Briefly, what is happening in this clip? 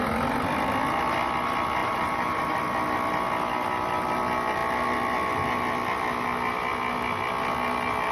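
DBFQ rotary label die cutter slitter rewinder.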